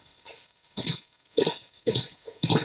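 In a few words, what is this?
computer mouse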